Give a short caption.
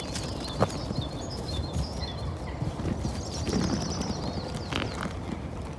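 Songbirds singing in open farmland: short, rapid trilled phrases repeated again and again.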